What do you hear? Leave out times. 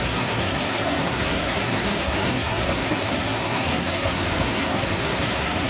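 Water pouring over a low stone dam's two spillways onto rocks below: a steady rushing.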